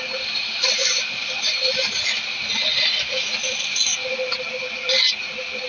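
Band saw running with a steady high whine while small scrap-wood pieces are fed through it by hand; short bursts of cutting noise come each time the blade bites into the wood, about six times.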